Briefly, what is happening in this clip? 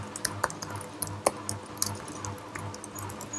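Typing on a computer keyboard: quick, irregular, faint keystroke clicks.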